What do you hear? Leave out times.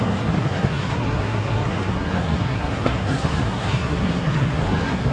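Motorboat engines running steadily, mixed with the wash of waves and wind noise on the microphone.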